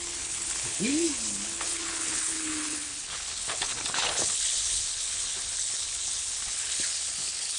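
Zucchini strips and a bavette steak sizzling steadily on a hot, freshly oiled steel fire plate, with a few light clicks of metal grill tongs.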